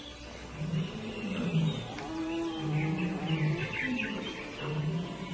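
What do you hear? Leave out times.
Low wild-animal calls.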